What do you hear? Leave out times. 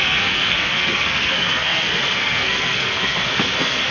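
HO-scale model trains running on the layout's track: a steady mechanical running sound of small wheels and motors that grows gradually fainter.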